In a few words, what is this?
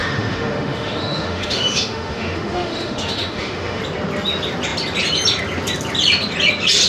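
bird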